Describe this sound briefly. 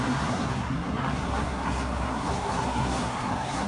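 Road traffic on a city street: cars passing, a steady low rumble of tyres and engines.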